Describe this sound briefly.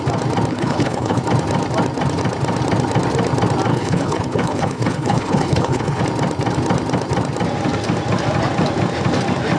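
Old stationary engine running with a fast, even beat.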